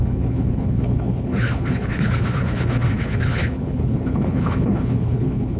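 A hand rubbing and smoothing an adhesive chalk-paint transfer stencil down onto a wooden board: rapid scratchy strokes for about two seconds. Near the end a few clicks and one louder knock as the wooden frame is handled and lifted off the cutting mat.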